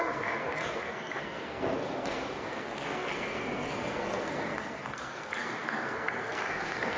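Table-tennis rally: a celluloid-type ball being struck back and forth, a run of sharp, irregularly spaced pings off paddle and table.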